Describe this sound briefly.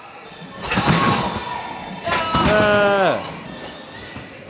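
Irregular dull thuds of people bouncing on an in-ground trampoline bed and landing on foam crash pads, echoing in a large gym hall.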